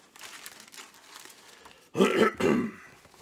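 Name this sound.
throat clearing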